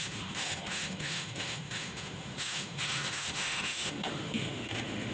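Steel trowel scraping and smoothing a wet mortar bed on top of a brick course, in short irregular strokes, to build up a low spot to level. A couple of sharp clicks come in the second half.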